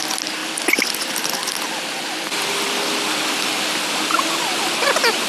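Wooden pestle pounding chilies in a wooden mortar: a few irregular knocks in the first two seconds, then the pounding stops and a steady background hiss remains.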